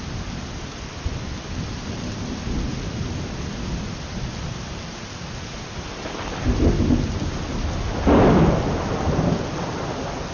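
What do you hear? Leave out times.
Heavy rain pouring steadily, with thunder rumbling through it several times.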